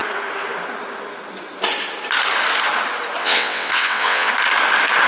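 Baseball bats hitting pitched balls in batting-practice cages: several sharp cracks a second or so apart, over a steady background din.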